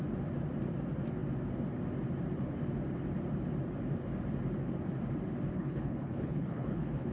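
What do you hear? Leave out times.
Steady drone of an airplane in flight, heard from inside the cabin: a loud, unchanging rumble, heaviest in the low range.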